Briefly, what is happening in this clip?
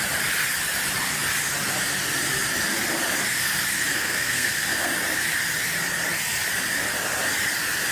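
Pressure washer jet spraying water onto a car's trunk lid and tail lights: a steady, loud hiss.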